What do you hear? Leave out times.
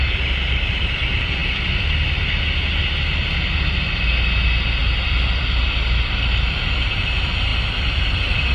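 Steady low rumble of a distant John Deere tractor running under load as it pulls a planter, with a steady high hiss over it.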